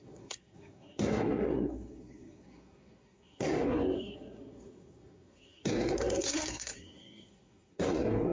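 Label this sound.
thump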